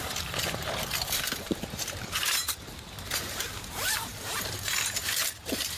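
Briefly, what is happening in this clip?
Zipper on a soft fabric tool case being drawn in several separate strokes, with rustling and scraping of the nylon case and its mesh dry-bag insert as they are handled.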